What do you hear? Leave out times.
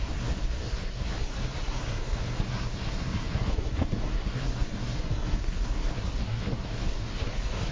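Horseshoe Falls at Niagara, a huge volume of water pouring into the gorge, heard close up as a steady, loud rush that is heavy in the low end. Wind rumbles on the microphone over it.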